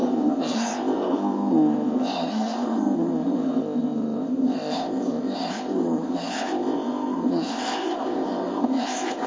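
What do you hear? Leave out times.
Nissan Skyline R34's straight-six engine, fitted with a Fujitsubo aftermarket exhaust, being revved while the car is parked. It rises and falls in about a dozen quick blips.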